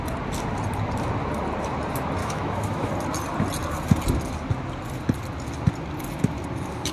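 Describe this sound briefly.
Scattered sharp clicks and light jingling over a steady outdoor hiss.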